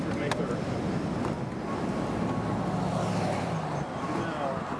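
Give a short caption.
Wind buffeting the microphone in crackling gusts.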